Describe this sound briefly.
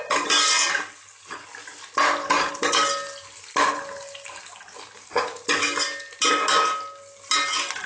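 Steel ladle scraping and knocking against a metal cooking pot as onions, ginger, garlic and green chillies are stirred in oil, the masala being fried down.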